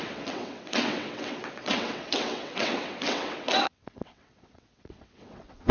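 A drill team marching in step on a gymnasium's hardwood floor: echoing footfalls at about two steps a second. The marching cuts off suddenly about three and a half seconds in, leaving quiet with faint clicks and one sharp thud near the end.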